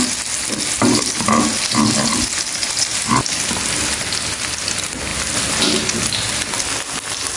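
Beaten duck eggs sizzling in hot oil in a frying pan as a spatula stirs and scrambles them. A couple of sharper knocks of the spatula against the pan stand out from the steady sizzle.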